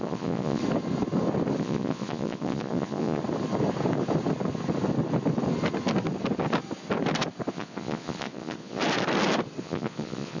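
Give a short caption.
Wind buffeting the microphone aboard a motorboat running at speed, with the boat's engine and rushing water underneath in a continuous, gusting roar.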